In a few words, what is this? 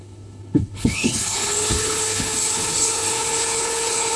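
rotary tool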